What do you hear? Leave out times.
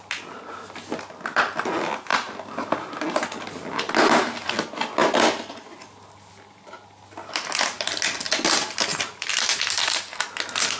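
Fingers pushing in and tearing open a cardboard advent-calendar door, with scattered snaps and scrapes.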